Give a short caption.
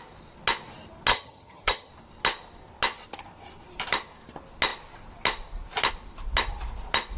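Hand hammer striking a red-hot steel rebar knife blade on an anvil.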